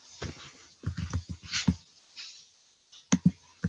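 Irregular clicks and short runs of crackling, a few seconds of scattered small noises picked up by a participant's microphone on a video call.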